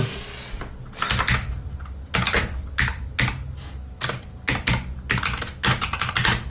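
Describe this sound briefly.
Typing on a computer keyboard.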